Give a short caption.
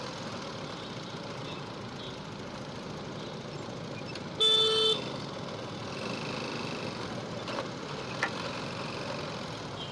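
Motorcycle engine running at low speed amid dense stop-and-go traffic.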